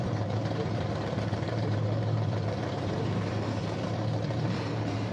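1963 Pontiac Catalina race car's V8 idling steadily, with no revving.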